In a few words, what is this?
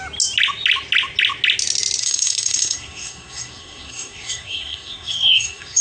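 nightingale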